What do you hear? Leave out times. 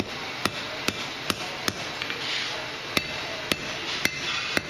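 Blacksmith's hand hammer striking red-hot steel on an anvil while drawing down a tong blank.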